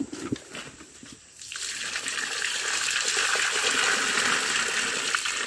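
Water and live fish poured out of a white plastic bucket into a muddy pond: a steady gush of splashing water that starts about one and a half seconds in and grows louder. A few light knocks come before it.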